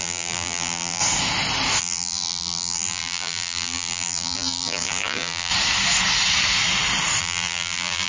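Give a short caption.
Aerosol spray paint can hissing in long strokes of paint onto a wall, the hiss swelling and fading as the can moves. A few sharp clicks break in.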